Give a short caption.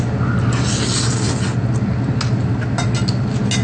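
Close-up eating sounds.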